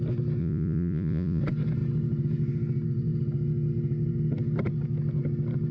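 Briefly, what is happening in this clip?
Ski-Doo 600 RS race snowmobile's two-stroke twin engine running under way at a steady pitch, heard from the rider's seat.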